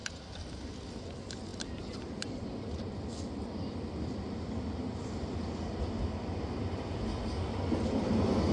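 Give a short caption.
Low rumbling street noise during a city-bike ride.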